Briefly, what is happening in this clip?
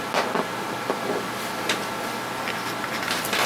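Small clicks and knocks of a tiny wireless camera module being handled and set down on a tabletop.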